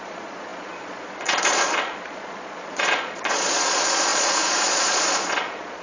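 Small brushed DC motor of an RC car spinning when positive is fed to pin 6 (steer right) of the receiver IC's socket, driven through the car's H-bridge, which shows the H-bridge works. It whirs in two short spells, then runs for about two seconds, stops, and starts again a little before the end.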